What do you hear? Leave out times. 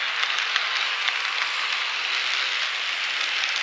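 Model railway freight wagons rolling along the track: a steady rushing clatter of small wheels on rail, with many fine rapid clicks.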